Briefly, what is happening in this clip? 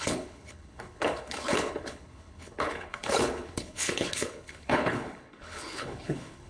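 An advent calendar being handled and a door pressed open: irregular taps, clicks and scraping rustles.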